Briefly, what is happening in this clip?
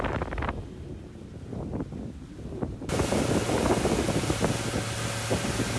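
Wind buffeting the microphone and water rushing past a small anglers' ferry boat under way.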